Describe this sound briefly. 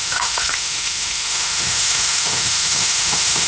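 Chopped green beans sizzling as they drop into hot oil in a frying pan, a steady frying hiss.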